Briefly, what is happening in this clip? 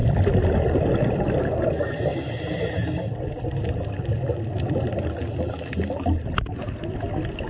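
Underwater recording.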